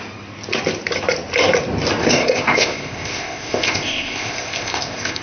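Gloved hands rubbing and handling a raw duck carcass coated in a wet paste of flour, salt and lemon, making wet squishing and rubbing sounds. A few sharp knocks and clicks come in the middle, about a second and a half to three seconds in.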